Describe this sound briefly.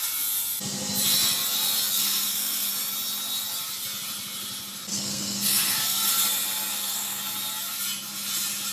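Table saw running and ripping through small glued-up blocks of white maple and rosewood, in several loud passes with a steady motor hum under the cutting noise.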